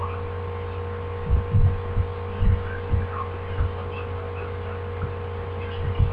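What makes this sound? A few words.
electrical hum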